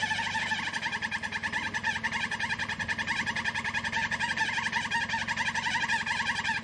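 Insects chirping in a fast, steady pulse of several beats a second at an even, fairly high pitch, with little engine rumble beneath.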